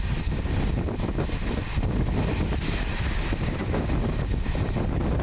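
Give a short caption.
Wind rushing in through the open window of a moving vehicle, with the vehicle's running noise: a loud, steady rush, heaviest at the low end.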